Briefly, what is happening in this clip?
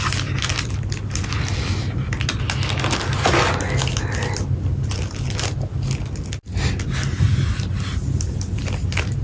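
Clear plastic wrapping crinkling and tearing as a boxed metal plaque is unwrapped and handled.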